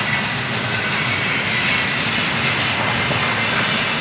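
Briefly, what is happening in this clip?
Freight train of loaded container flatcars rolling past at speed: a steady rumble and rattle of wheels over the rails.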